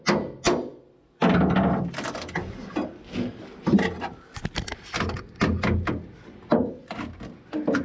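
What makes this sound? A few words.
hammer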